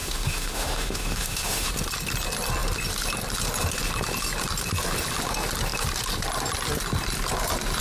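Team of two Belgian draft horses pulling a plow through dry, sandy soil: heavy hooves plod in an irregular run of knocks over the steady scrape of the plow, growing a little louder near the end.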